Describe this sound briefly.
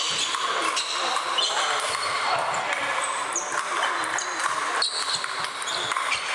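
Table tennis balls ticking off sandpaper bats and tables, many short high-pitched pings overlapping from several tables, echoing in a large hall.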